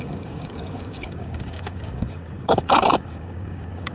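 Hands working small parts of a miter saw's laser unit with an Allen key: a few faint clicks, then a short double scraping rattle about three seconds in, over a low steady hum.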